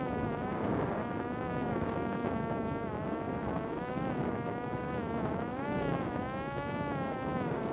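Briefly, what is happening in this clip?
Electric pusher motor and propeller of a Parrot Disco fixed-wing drone buzzing, its pitch wavering up and down continually as the throttle and airspeed change, over a steady rushing noise.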